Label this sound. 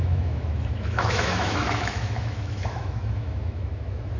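vomiting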